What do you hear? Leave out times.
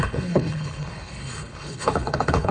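Kitchen utensils knocking a few times.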